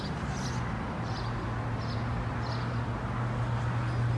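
Street traffic ambience: a steady low hum from cars on the road and in the lot, with short high chirps repeating every half second to a second.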